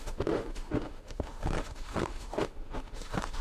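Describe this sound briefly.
Crushed ice being chewed close to the microphone: sparse faint crackles.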